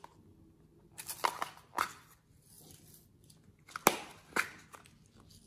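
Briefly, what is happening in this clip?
Small plastic containers of glitter and makeup being handled and opened, with glitter poured out.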